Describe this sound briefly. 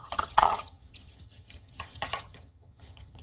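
Handling noise from dressing a GI Joe action figure: its cloth fatigues rustle and scrape, with scattered small clicks from the plastic figure and its accessories.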